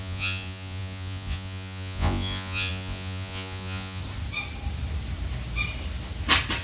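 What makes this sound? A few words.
parakeet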